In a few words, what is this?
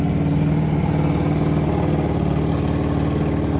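motorcycle exhaust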